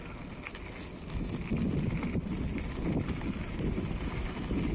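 Wind rushing over a body-strapped phone's microphone during a bicycle ride, with a few short knocks about halfway through.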